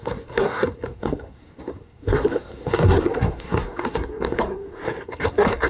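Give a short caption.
Cardboard packaging being opened by hand: scattered clicks and scrapes as the box flap is worked open.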